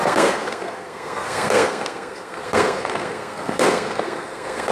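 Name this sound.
bangs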